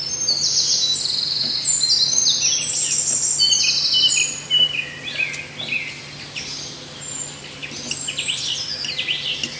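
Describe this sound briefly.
Several birds chirping and singing in many short repeated notes.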